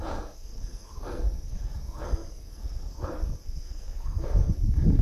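Tropical forest insects keeping up a steady high drone, with a short call or rasp repeating about once a second.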